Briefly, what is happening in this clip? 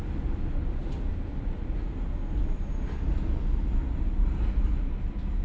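KiHa 47 diesel railcar with a Komatsu engine braking to a stop, heard inside the passenger car.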